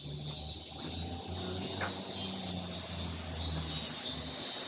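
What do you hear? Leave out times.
A chorus of summer cicadas buzzing steadily in a high, pulsing drone.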